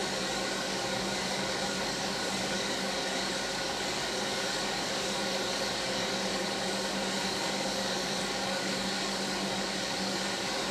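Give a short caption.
Automatic car wash machinery running, a steady mechanical hum with a high whine, heard muffled from inside a parked car.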